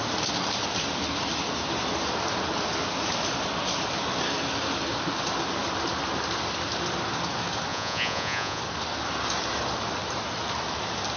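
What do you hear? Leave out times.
Steady rain falling, with scattered sharp drips.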